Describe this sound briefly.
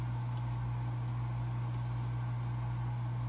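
A steady low machine hum runs throughout at an even level, with a slow throb beneath it. Three brief sharp clicks stand out.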